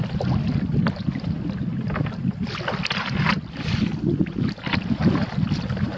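Wind buffeting the microphone as a steady low rumble, with water splashing from kayak paddle strokes; the densest splashing comes about two and a half seconds in.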